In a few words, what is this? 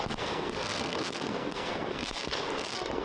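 fireworks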